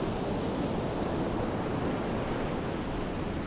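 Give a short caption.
Wind blowing on the microphone over the steady noise of ocean surf breaking on the shore.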